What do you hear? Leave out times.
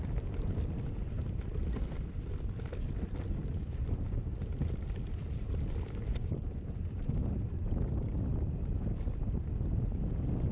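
Wind buffeting the microphone of a mountain bike on a grassy downhill run, with small rattles and knocks from the bike over the bumpy trail.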